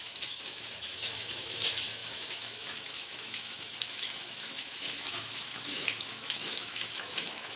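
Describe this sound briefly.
Semolina halwa mixture boiling in a metal kadai.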